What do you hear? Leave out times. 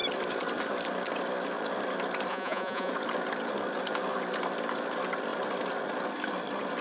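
Small boat motor running steadily, a buzzing drone with a thin high whine that sounds like a fly.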